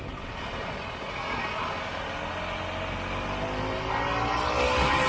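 Vintage Ski-Doo snowmobile's two-stroke engine running while the sled travels. Its pitch rises and it gets louder as the sled speeds up over the last couple of seconds.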